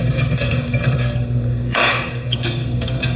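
Steel rods clinking and knocking against each other as they are handled, with a sharp metallic knock about one and a half seconds in and a faint high ringing between the clinks.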